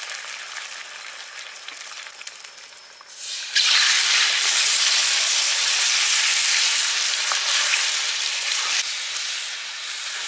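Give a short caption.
Chili-garlic sauce frying in hot oil in a wok, a steady sizzle while a metal ladle stirs it.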